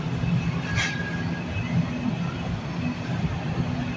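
Supermarket background sound: a steady low hum, with a faint click about a second in.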